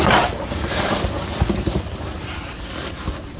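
Handling noise of a nylon backpack and its frame being worked together: one sharp click about a third of half a second in, then faint rustling and small ticks that die away.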